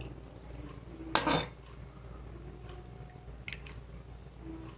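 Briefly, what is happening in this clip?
Steel ladle scooping broth in a metal pot: broth dripping and splashing back, with about four sharp clinks of metal on metal, over a low steady hum.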